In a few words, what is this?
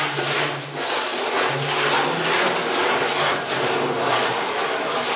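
rubbing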